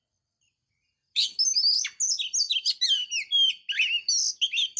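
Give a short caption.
Oriental magpie-robin singing.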